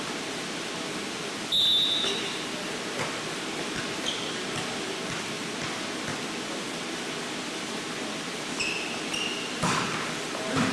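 Steady hiss of a gym hall. About 1.6 s in there is one short blast of a referee's whistle, signalling the serve. Near the end there are two sharp hits of a volleyball, the serve and the pass, among short shouts from the players.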